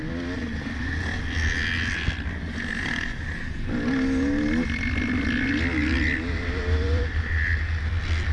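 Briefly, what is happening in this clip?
Two-stroke motocross bike ridden hard, its engine revving up and falling off again and again through the gears and corners.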